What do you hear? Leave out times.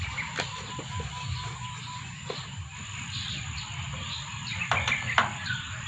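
Scattered clicks, taps and rustling from a man handling a stainless-steel knapsack sprayer and a plastic bag, over a steady low hum.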